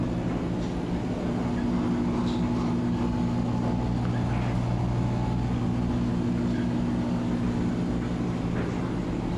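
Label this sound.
machine hum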